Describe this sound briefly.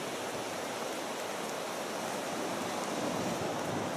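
Steady rushing wash of ocean surf, an even hiss with no single wave standing out.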